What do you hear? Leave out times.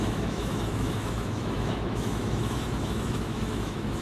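Farm tractor and machinery running, a loud dense mechanical noise over a steady low engine hum.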